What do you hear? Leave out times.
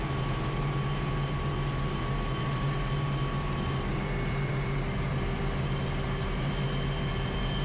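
Ursus 1224 tractor's six-cylinder diesel engine running steadily while the tractor drives at road speed, heard from inside the cab.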